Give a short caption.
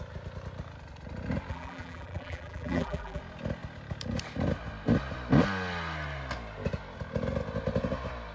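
Enduro dirt bike engines on a steep climb.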